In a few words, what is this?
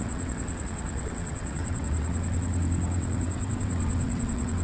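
aircraft air conditioning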